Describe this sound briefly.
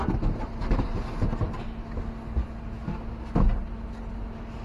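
Packing being handled as a mini refrigerator is unboxed: the cardboard box knocks and rubs as it is lifted off.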